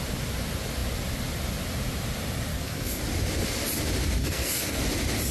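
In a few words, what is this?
waterfall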